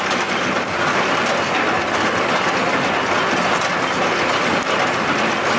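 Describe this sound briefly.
John Deere 7530 tractor's six-cylinder diesel running steadily under load, driving a Claas Quadrant 2100 square baler whose pick-up, feeder and plunger keep up a continuous mechanical clatter of fine clicks and rattles as it packs haylage into bales.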